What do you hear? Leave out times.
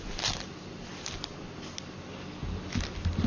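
Scattered light clicks and rustles.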